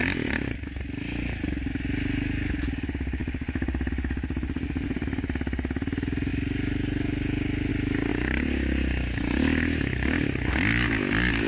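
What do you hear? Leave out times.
Yamaha Raptor 700's single-cylinder engine running loud through an Alba Racing full exhaust system with ECU tune.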